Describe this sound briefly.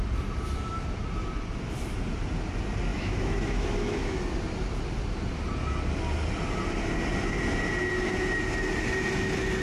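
Diesel engines of trucks and buses running and moving past at close range, a steady heavy rumble.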